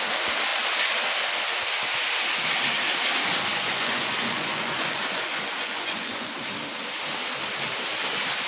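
LEGO toy trains running on plastic track: a steady, even rushing hiss with no distinct clicks or rhythm.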